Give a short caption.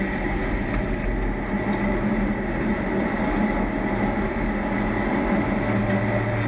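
Mazda MX-5 race car's four-cylinder engine heard from inside the open cockpit, pulling hard at high revs along with wind and road noise.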